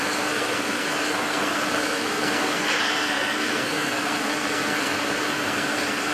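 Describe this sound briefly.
Steady running noise of an aluminium high-voltage cable sheathing line, with its extrusion machine and caterpillar hauler at work: an even mechanical whir carrying a constant low hum and a fainter high whine.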